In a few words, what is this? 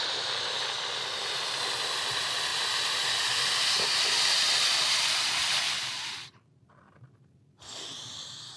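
breathing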